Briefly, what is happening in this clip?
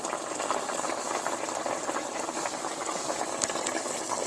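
Chicken pieces boiling steadily in a stovetop pot of water and butter, a dense bubbling with many small pops; the chicken is being boiled down until tender.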